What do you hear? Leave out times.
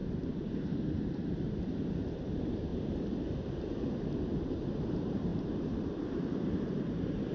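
Steady rush of wind on the microphone mixed with the wash of surf breaking on a sandy beach.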